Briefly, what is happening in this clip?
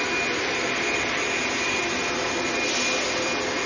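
Induction heat treatment line running: a steady machine noise with a constant high whine, and a few short knocks now and then as the bars travel over the conveyor rollers.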